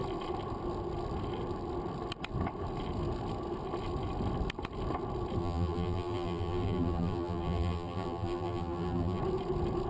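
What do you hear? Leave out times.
Steady rumble of a mountain bike rolling along a paved trail: tyre and wind noise picked up by a handlebar-mounted camera.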